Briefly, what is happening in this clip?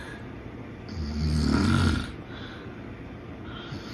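A man snoring in his sleep.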